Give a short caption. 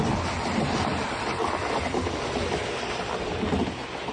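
Riese & Müller Load 75 cargo bike's tyres rolling and crunching over gravel.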